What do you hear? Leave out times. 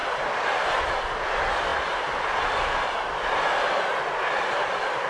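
Passenger coaches running past close by, their wheels clattering rhythmically over the rail joints.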